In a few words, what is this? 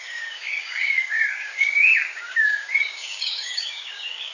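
bird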